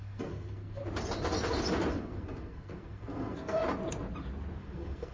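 Corrugated metal roller shutter of a street kiosk rattling as it is pushed up open, a noisy run of about a second that starts about a second in. A shorter clatter follows about three and a half seconds in.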